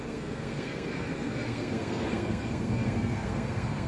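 An airplane flying overhead: a low rumble that swells louder about halfway through.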